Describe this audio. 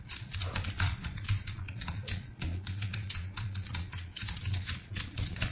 dh keyboard collection
I spammed buttons on my keyboard in front of my microphone, I don't type that fast 😛
typing, laptop, keys, type, keyboard